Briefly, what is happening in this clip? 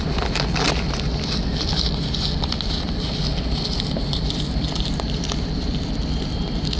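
Rabbit chewing fresh leaves close to the microphone.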